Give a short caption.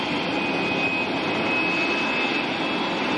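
Boeing 747-400 freighter's jet engines running steadily, with a high whine rising slowly in pitch throughout.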